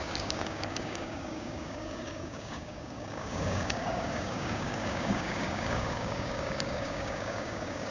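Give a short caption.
Wind buffeting the microphone outdoors.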